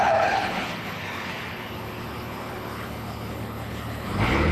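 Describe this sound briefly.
Race truck's diesel engine revving hard again and again, each rev rising and falling in pitch, with tyres squealing and skidding as the truck drifts.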